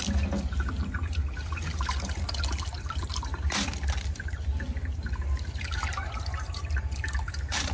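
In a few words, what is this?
water tap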